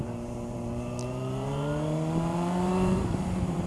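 Motorcycle engine pulling under acceleration, its pitch rising steadily for about three seconds and then levelling off near the end as the throttle eases. Heard onboard the bike.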